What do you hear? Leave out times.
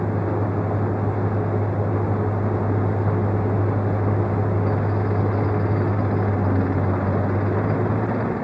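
Machinery running steadily.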